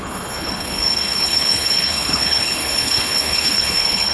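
Train wheels squealing on curved track: a steady high-pitched squeal with several fainter tones around it, over a low rumble. It grows louder about a second in and stops at the end.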